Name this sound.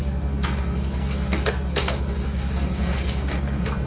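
food handling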